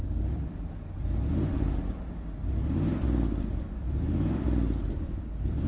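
Bentley Turbo R's 6.75-litre turbocharged V8 running through a large aftermarket exhaust, heard close at the tailpipe, its engine speed rising and falling several times as it is revved on the spot.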